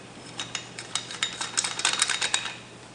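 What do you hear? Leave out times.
Small steel cylinder-head nuts and washers clinking and ticking against the studs and the aluminium head of a Honda CRF250R engine as they are spun down by hand. Scattered sharp clicks.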